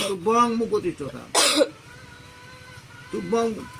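A man coughs once, sharply, about one and a half seconds in, between short stretches of a man's voice; a faint steady tone hangs in the pause before the voice returns near the end.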